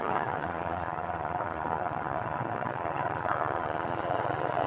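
Motorcycle engine running steadily while riding, with air rushing over the microphone.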